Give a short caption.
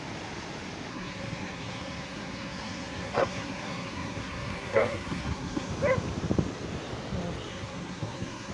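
Heavy swell surf washing in over the sand in a steady rush, with wind.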